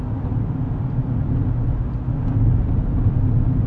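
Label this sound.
car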